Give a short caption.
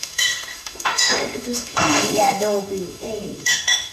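A metal slotted spatula scraping and clinking against a frying pan and a plate while scrambled egg is scooped out, with about half a dozen sharp clinks that ring briefly.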